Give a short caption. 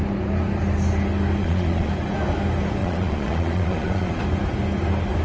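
Steady low mechanical hum with an even hiss beneath it, unchanging throughout.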